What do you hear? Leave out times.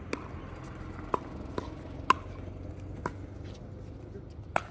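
Pickleball rally: about eight sharp pops of paddles striking the hollow plastic ball, at uneven intervals.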